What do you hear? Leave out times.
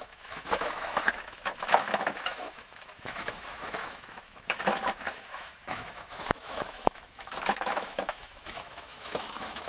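Hand tools digging wet volcanic sand and gravel: a hoe and a shovel biting and scraping into gritty sand and stones in irregular crunching strokes, with sand and rocks dropped into metal wheelbarrows.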